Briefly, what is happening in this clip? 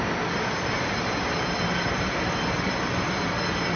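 Taiwan Railways EMU500 electric commuter train standing at the platform with its doors open, its equipment humming steadily.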